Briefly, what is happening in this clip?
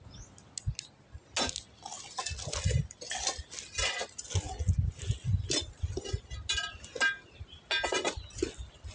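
Steel crowbar striking and prying at a cracked boulder: an irregular series of sharp metallic clinks of iron on stone.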